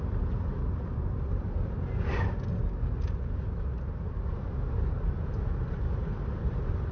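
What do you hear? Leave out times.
Steady low rumble of road and engine noise heard from inside a moving car's cabin at cruising speed.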